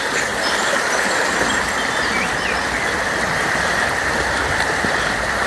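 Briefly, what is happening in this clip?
Steady rush of river water running through a small rapid.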